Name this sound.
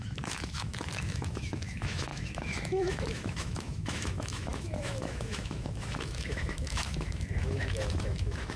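footsteps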